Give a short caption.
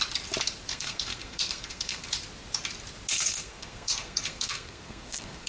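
Typing on a computer keyboard.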